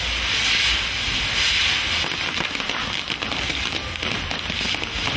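Fireworks tower (castillo) going off: its spinning fire wheels hiss steadily, then a dense crackle of firecrackers starts about two seconds in and runs for about three seconds.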